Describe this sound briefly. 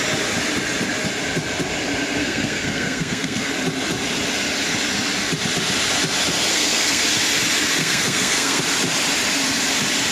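EU160 electric locomotive (Newag Griffin) and its train of passenger coaches passing close on the near track: a loud, steady rumble and clatter of wheels on the rails.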